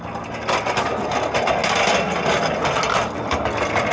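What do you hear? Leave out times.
Steel wheels of a homemade six-wheel railroad truck, carrying a person, rolling along steel rails through a switch.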